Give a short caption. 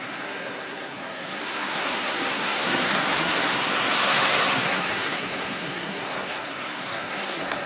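Small waves breaking and washing onto a sandy beach.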